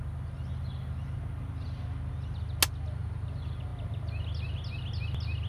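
A bird calls a quick series of falling chirps during the last second and a half, over a steady low rumble. A single sharp click sounds about halfway through.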